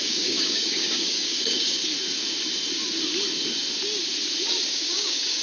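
Indistinct voices of people talking at a distance over a steady background hiss, with a single sharp click about one and a half seconds in.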